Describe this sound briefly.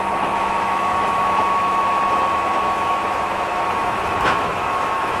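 JR 205 series electric commuter train running, heard from inside the passenger car.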